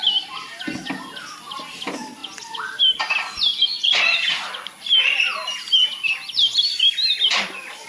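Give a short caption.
Parakeets, red-breasted parakeets by their look, calling as they feed: many short, harsh chattering calls that glide up and down in pitch and overlap one another, with a few sharp clicks among them.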